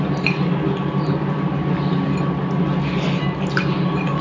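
Soft wet squishing and a few small clicks of rice and curry being mixed by hand on ceramic plates, over a steady low hum.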